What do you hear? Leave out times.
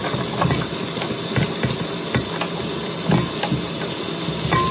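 Chopped onions and ginger sizzling in hot oil in a wok, stirred with a wooden spatula that scrapes and knocks against the pan.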